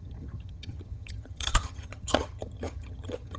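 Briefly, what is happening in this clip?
A person biting and chewing crunchy food.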